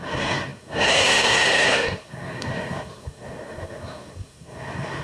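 A woman breathing during an exercise. There is one loud, noisy breath about half a second in that lasts roughly a second, followed by fainter breaths.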